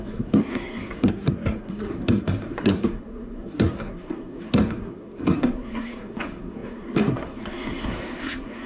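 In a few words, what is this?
screwdriver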